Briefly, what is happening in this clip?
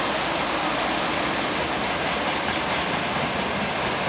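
A long freight train of tank wagons passing: a steady rushing rail noise with no clear wheel rhythm.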